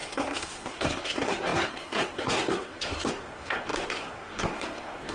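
Footsteps climbing wooden stairs: a quick, uneven run of knocks and thuds, about three a second.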